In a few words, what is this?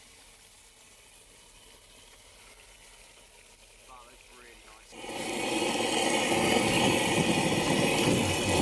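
frying pan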